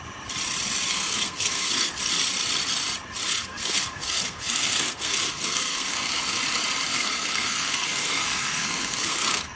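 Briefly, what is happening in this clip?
Hand-held chisel cutting into a spinning wood blank on a belt-driven wood lathe: a steady scraping hiss of shavings peeling off, with a faint steady whine underneath.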